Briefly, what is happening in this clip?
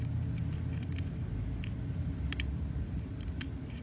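Small metal tool tapping and clicking against the display cable connector and its metal bracket on a MacBook Pro logic board: a run of irregular light clicks, several close together, over a low handling rumble.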